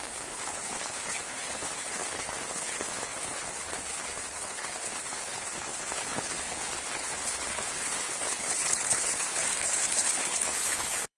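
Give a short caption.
Heavy tropical rain pouring down in a dense, steady hiss.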